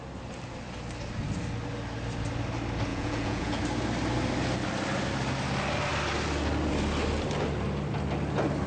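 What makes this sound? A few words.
vehicle engine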